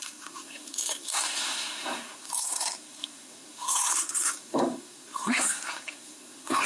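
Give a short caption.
A person chewing a mouthful of Pringles potato crisps.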